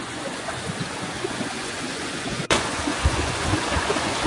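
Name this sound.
stream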